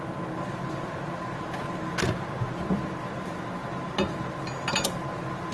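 Steel connecting-rod cap and crankshaft parts being handled and fitted by hand: a handful of short metal clicks and clinks, the loudest about one and a half seconds in, over a steady faint hum.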